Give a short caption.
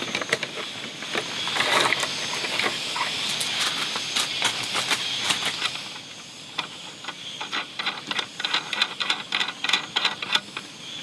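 Camping gear being handled and set out on a table.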